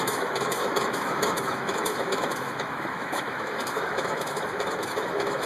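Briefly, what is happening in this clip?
Singer 29K71 cobbler's patcher sewing machine worked by its foot treadle, stitching through thick leather with a run of repeated clicks from its mechanism.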